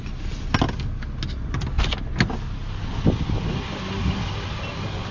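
A car running, heard from inside the cabin: a steady low rumble, with a handful of sharp clicks between about one and two and a half seconds in.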